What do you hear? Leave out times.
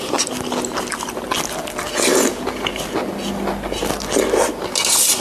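Metal spoon and metal chopsticks clinking and scraping irregularly against a stainless steel plate while noodles are picked up, with short slurps and chewing of mie ayam noodles in between.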